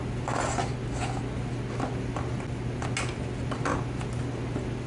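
Measuring cup pressing graham-cracker crumbs into the bottom of a metal springform pan: soft crunching scrapes and a few light clicks of the cup against the pan, over a faint steady hum.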